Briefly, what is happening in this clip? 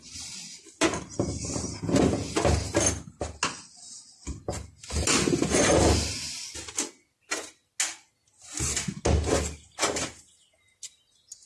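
Irregular clicks, knocks and short scrapes of hand tools and parts being handled on a chainsaw's plastic body, as it is worked on to replace its anti-vibration mounts.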